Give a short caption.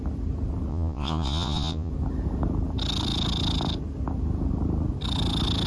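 A Scottish Fold cat purring close to the microphone.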